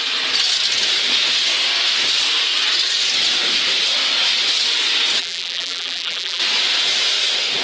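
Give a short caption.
Steady hissing machinery noise of a running packing line: multihead weigher, bucket conveyor and form-fill-seal bagger.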